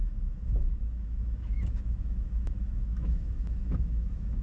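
A car driving slowly, heard as a steady low rumble of engine and road noise, with a few scattered light ticks.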